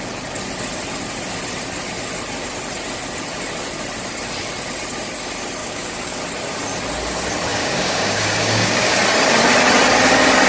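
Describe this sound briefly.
6.0-litre Vortec V8 of a 2003 GMC Sierra 2500, running under the open hood.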